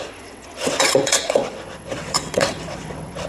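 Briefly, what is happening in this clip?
Dough being mixed by hand in a mixing bowl.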